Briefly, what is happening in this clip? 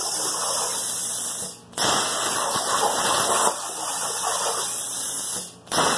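Plasma cutter's arc and air jet hissing steadily as the torch on a cutting table burns through sheet metal.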